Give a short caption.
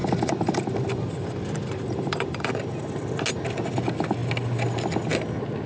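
Toothbrush bristles scrubbing small metal igniter parts.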